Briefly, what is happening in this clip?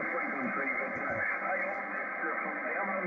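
A distant station's single-sideband voice on the 11-metre CB band heard through a transceiver's speaker, faint and buried in heavy static and band noise, with the sound cut off above about 2.5 kHz. The reception is rough and tough: a long-distance skip contact from Australia on a busy band.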